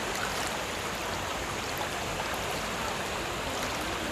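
Shallow stream running steadily over stones, an even rushing of water.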